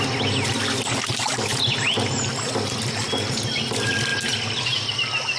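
Water splashing and churning irregularly as two male platypuses fight at the surface, easing off near the end.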